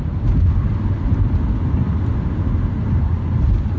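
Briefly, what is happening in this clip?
Car engine and road noise heard inside the cabin while driving: a steady low rumble.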